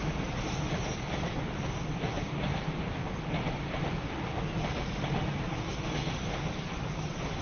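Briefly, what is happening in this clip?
A freight train of wagons rolling steadily past on the line, wheels clacking over the rail joints.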